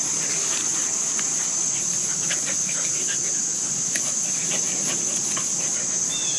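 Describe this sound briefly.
An adult dog and a puppy play-fighting, with faint low growling and scuffling, over a steady high drone of insects.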